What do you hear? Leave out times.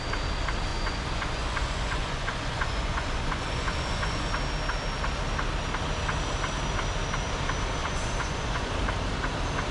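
Semi truck cab at highway speed: steady diesel engine drone and road noise with no break, and a faint high whistle that slowly climbs in pitch.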